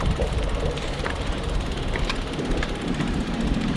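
Steady low rumble of wind and movement on the camera's microphone as it is carried across the asphalt court, with a few faint light clicks.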